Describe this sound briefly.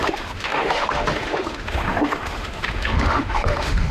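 Kayak paddling on a lake: paddle blades dipping and water trickling and gurgling off them against the hull.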